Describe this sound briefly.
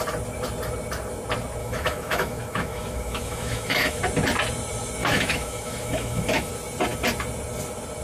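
Irregular clicks, taps and knocks of equipment being handled and fitted together while a ring light and microphone are set up.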